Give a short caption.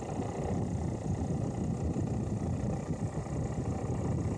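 Wind buffeting the camcorder microphone aboard a boat under way: a low, irregular, gusting rumble.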